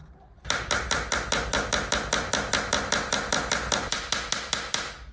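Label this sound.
hammer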